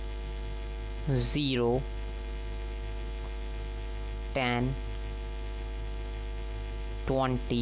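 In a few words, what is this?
mains hum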